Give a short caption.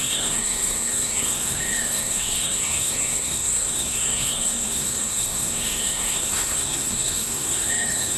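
Steady, high-pitched chorus of insects.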